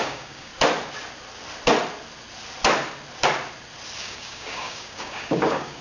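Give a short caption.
A block of wood knocking against thin plywood hull panels about a dozen times, in irregular sharp knocks, to force the wired panels down flat along the keel seam.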